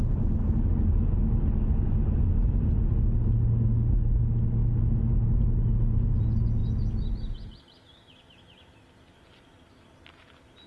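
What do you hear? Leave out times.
Car engine and tyre noise heard from inside the cabin while driving: a steady low rumble with a droning engine note.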